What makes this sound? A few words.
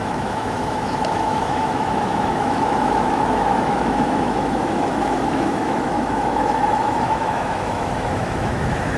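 jet turbine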